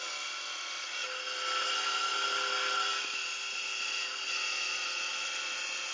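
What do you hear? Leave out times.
A scroll saw runs steadily as it cuts a wooden block.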